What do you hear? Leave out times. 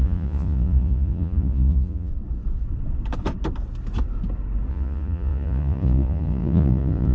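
GMC pickup truck running while plowing, a steady low engine and road rumble with scattered sharp clicks and knocks.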